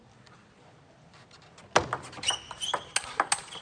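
Table tennis rally: a plastic ball clicking sharply off bats and table in quick, irregular succession from about halfway through, with a brief squeak among the hits. Before that, a hushed hall with only faint ticks.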